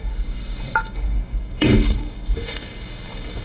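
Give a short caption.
Marinated seitan pieces going into a hot saucepan.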